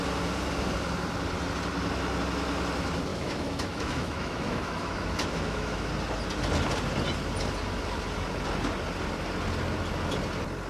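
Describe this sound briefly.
Bus diesel engine running under way, with road and body noise.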